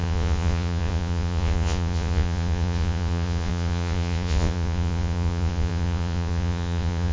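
Whiteboard duster rubbing across the board, faint, with a few short scuffs, over a steady low electrical hum.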